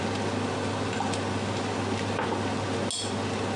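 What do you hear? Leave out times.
Red lentils, bulgur, rice and diced vegetables frying in oil and paste in a pressure-cooker pot, sizzling, while a wooden spoon stirs and scrapes them around.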